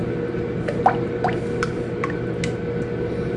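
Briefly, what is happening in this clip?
Half-and-half pouring from a carton into thick cheese soup in an enameled cast-iron French oven.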